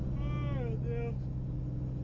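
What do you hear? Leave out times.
Truck engine running steadily with road noise, heard from inside the cab while driving at a constant pace.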